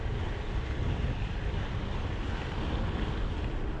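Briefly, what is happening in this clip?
Wind rushing over the microphone of a bike-mounted camera, with mountain bike tyres rolling on a dirt road. The noise runs steadily.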